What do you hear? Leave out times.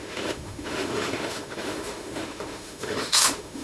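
Potato crisps being bitten and chewed close by, a run of irregular crunches.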